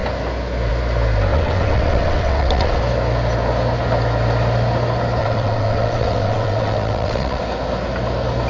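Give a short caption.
Heavy diesel earthmoving machinery running, a steady deep engine rumble.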